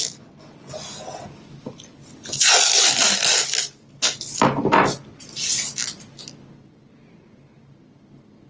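Blue painter's tape ripping as strips are pulled off the roll and torn. The longest and loudest pull comes about two and a half seconds in, with shorter rips and rubs before and after it.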